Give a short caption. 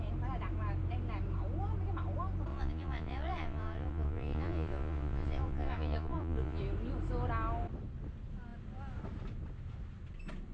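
Open-sided shuttle cart driving along a road: a loud steady low rumble of wind and road noise with a faint steady hum, under a conversation.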